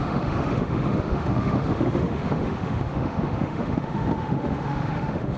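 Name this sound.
vehicle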